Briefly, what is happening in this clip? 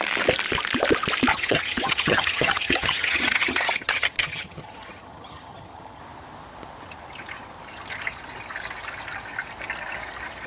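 Water glugging and splashing loudly out of a plastic water container as the Lifesaver Cube purifier is emptied of its priming rinse.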